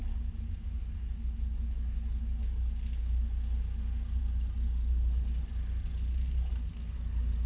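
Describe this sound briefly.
Twin Yanmar diesel engines of a 1988 Chris Craft 315 Convertible running at low speed while the boat backs into its slip: a steady, deep rumble that wavers slightly in level.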